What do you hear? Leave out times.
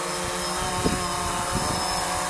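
DJI Phantom 2 quadcopter hovering.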